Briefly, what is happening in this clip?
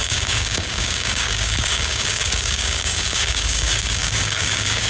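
Stick-welding arc burning steadily and unbroken as a coated electrode runs a bead along steel plate, powered by a Volt 200 A 2-in-1 TIG/stick inverter welder.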